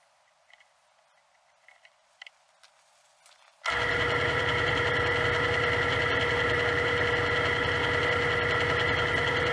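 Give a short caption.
A few faint clicks as a pointed tool is set in the lathe's toolpost.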